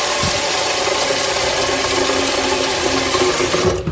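Cold water from a sink faucet running steadily into a rice cooker's empty inner pot, splashing on its bottom; the tap is turned off near the end and the flow stops.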